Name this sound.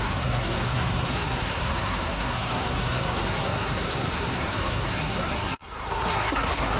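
wok burner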